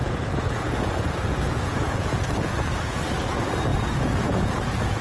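Steady street traffic noise with a low, unsteady rumble of wind on the microphone.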